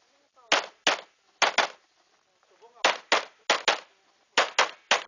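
Handgun fired in quick double-taps: about a dozen sharp pistol shots in six pairs, two shots per target, each pair a fraction of a second apart with brief gaps between pairs.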